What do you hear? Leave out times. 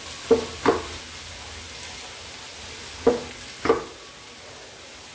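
Wooden spoon stirring aviyal, a mix of cut vegetables and ground coconut, in a nonstick pan, over a faint steady sizzle.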